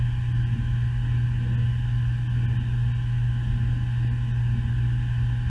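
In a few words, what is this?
background hum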